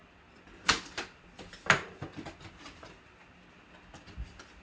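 A sealed cardboard box is cut open and unpacked: the blade, tape and flaps give sharp snaps about one and two seconds in, then smaller clicks and rustles of cardboard and paper, and a low thump near the end.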